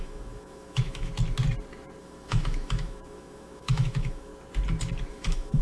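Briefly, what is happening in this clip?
Typing on a computer keyboard.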